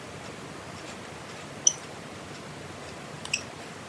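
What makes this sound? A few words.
spoon and ramekin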